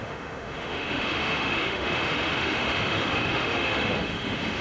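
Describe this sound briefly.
Wind rushing over the camera microphone of a tandem paraglider in flight, swelling and easing in gusts.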